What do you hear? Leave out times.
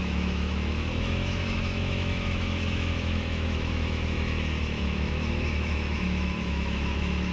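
Go-kart engine running continuously while lapping a track.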